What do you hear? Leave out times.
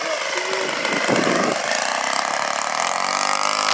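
O.S. 120 four-stroke glow engine of a Great Planes Tiger Moth RC biplane making a low pass.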